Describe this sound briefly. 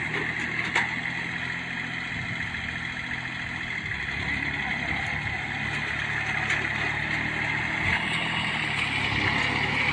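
VST Shakti MT 270 27 hp compact tractor's diesel engine running steadily under load while pulling a disc plough through dry soil.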